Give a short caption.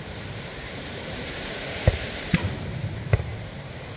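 Aerial fireworks shells bursting in an irregular run of sharp bangs, some alone and some in quick clusters, over a steady wash of surf on the beach.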